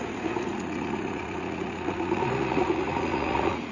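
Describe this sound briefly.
JCB 3DX backhoe loader's diesel engine running under load as the machine drives with a loaded front bucket.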